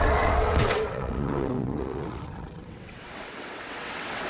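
A loud, wavering monster roar for a giant crab over the first two seconds, dying away into the hiss of sea surf washing over rocks.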